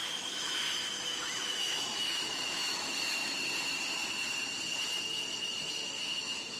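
USAF Thunderbirds F-16's jet engine running as the jet taxis past on the runway: a loud, high-pitched whine over a steady roar, dropping slightly in pitch over the first few seconds and then holding steady.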